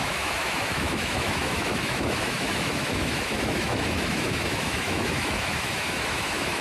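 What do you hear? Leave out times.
Steady rushing of whitewater rapids and falls on a river, with wind buffeting the microphone in irregular low gusts at times.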